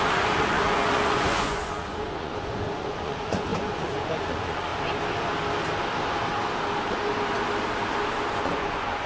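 Steady hum of a stationary passenger sleeper train's on-board equipment, with one constant tone. The busier station platform noise falls away about one and a half seconds in, leaving the quieter sound inside the carriage corridor.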